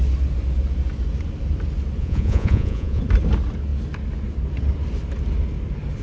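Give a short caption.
A vehicle driving on a rough dirt road, heard from inside the cab. There is a steady low rumble from the engine and tyres, and frequent clinking rattles and knocks as it goes over bumps.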